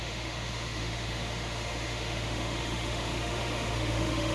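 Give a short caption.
Tractor engine running steadily under load as it pulls a heavy 11-tine cultivator through ploughed soil.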